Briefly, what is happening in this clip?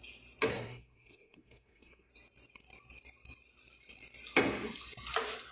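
Kitchen clatter at a gas stove: pots, pans and utensils clinking over a faint hiss, with one sharp knock late on.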